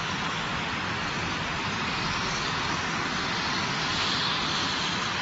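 Baldwin 2-6-2 steam locomotive drifting slowly closer. It makes a steady hissing rush with no distinct exhaust beats, growing a little louder about two-thirds of the way through.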